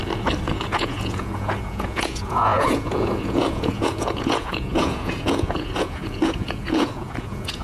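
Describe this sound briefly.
A person chewing mouthfuls of rice and stir-fried pork with vegetables close to the microphone: many small wet clicks and smacks of the mouth and teeth.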